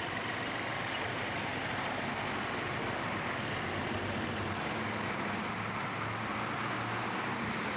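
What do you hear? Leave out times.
Steady street traffic noise, with vehicle engines running and a continuous hiss of road noise.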